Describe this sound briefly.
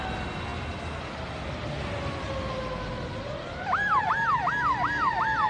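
Police car siren.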